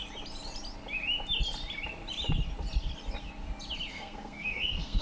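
Songbirds chirping and calling in quick, short high phrases, over and over, with a few low thumps.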